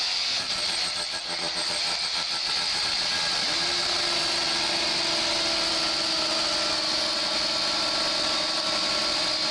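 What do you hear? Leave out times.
Several Hitachi power tools running at once: the CS40Y electric chainsaw cutting a log, cordless drills boring into wooden rounds, and a rotary hammer drilling concrete.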